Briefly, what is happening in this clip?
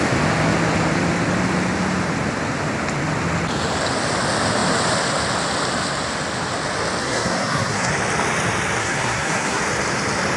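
Sea surf washing over a rocky shore.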